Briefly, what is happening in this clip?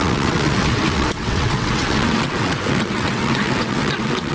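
Strong, gusty wind buffeting the microphone as a loud, steady rushing noise.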